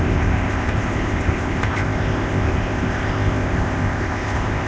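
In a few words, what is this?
truck engine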